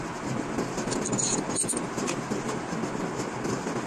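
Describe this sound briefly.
Small steel parts clicking and scraping against each other as they are handled.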